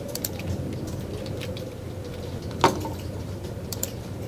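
A few faint computer keyboard keystrokes and mouse clicks, scattered single taps, with one sharper click a little before three seconds in.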